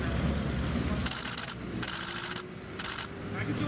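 Three short, scratchy rubbing strokes on glossy photo cards as they are handled, about a second apart.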